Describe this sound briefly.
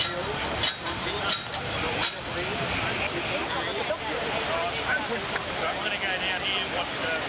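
Waves breaking and washing on a surf beach, a steady rush, with wind buffeting the microphone.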